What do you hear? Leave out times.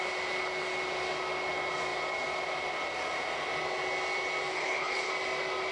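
Jet airliner engines running steadily: a rushing noise with a high whine whose pitch drifts slowly up and down.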